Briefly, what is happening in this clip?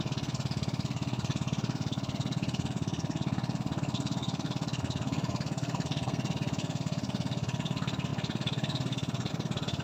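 Outrigger boat's engine running steadily under way, a loud even motor noise with the rush of water and wind over it.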